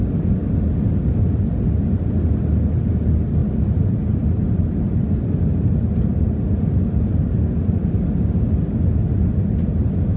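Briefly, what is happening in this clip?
Airliner cabin noise during the climb after takeoff: a steady low rumble of jet engines and rushing air, heard from a window seat near the wing.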